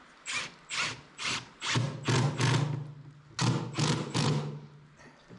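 Cordless drill driving screws into wooden boards, in a series of short bursts that grow longer, with a brief pause about halfway through.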